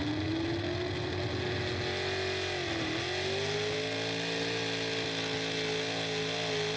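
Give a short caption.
Ford pickup truck engine at full throttle pulling a weight-transfer sled in a truck pull.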